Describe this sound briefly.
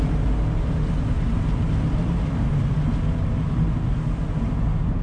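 2019 Mazda MX-5 Miata's 2.0-litre inline-four running under load, heard from the open-top cabin over wind and road noise.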